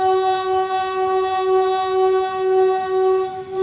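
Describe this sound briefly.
Pakistan Railways RGE-24 diesel locomotive's air horn sounding one long, loud blast. It opens on a brief higher note.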